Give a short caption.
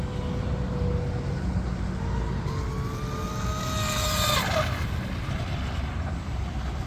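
Brushless electric motor of a small RC F1 tunnel powerboat running on 4S, a thin whine rising and falling in pitch with the throttle.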